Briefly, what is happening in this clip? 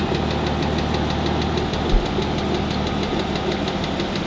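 Aston Martin DB9's V12 idling hot, heard from underneath, with a fast, regular cyclic tick. The workshop puts the tick down to pistons slapping in oval-worn cylinder liners together with worn little-end bushes.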